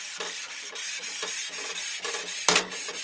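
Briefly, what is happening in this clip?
Surface plate being lapped with abrasive: steel pushed back and forth over the plate in quick strokes, a continuous gritty scraping rub.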